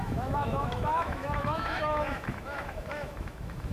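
Several distant, high-pitched voices shouting and calling out during a soccer game, over a rough low rumble.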